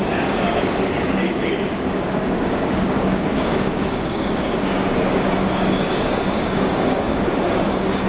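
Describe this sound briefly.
R62 subway train pulling into an underground station: a steady rumble and hum of the train running along the platform, with high wheel and brake squeals several times.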